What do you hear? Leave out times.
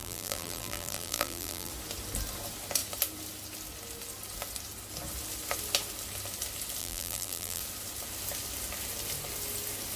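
Hot oil sizzling steadily in a pressure cooker as chopped vegetables are tipped into the frying onion.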